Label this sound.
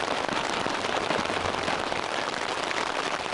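rain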